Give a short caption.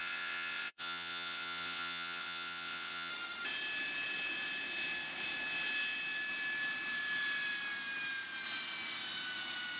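AV-8B Harrier II's Rolls-Royce Pegasus turbofan running on deck: a steady high, many-toned whine over a rushing noise.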